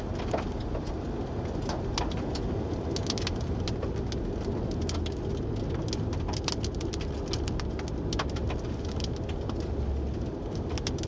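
Strong wind buffeting the microphone: a heavy low rumble with scattered crackles and clicks. Near the end it cuts to a quieter stretch with a faint steady hum.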